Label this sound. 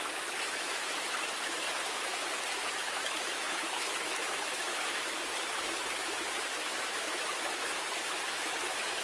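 water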